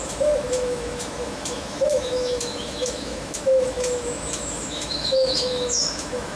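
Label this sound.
threading die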